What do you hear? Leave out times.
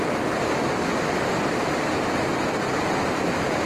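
Steady rushing of flowing river water, an even, unbroken noise.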